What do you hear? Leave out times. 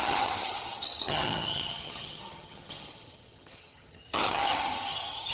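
Racquetball rally.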